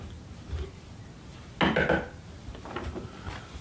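Three quick knocks in a row about halfway through, like a knock at a door, over quiet room tone.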